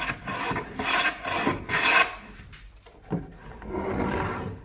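Sandpaper rubbed by hand along the sharp edges of a plywood shooting board to take them off: a run of quick back-and-forth strokes for about two seconds, then lighter rubbing with a small click.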